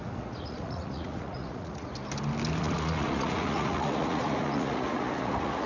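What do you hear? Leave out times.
City road traffic.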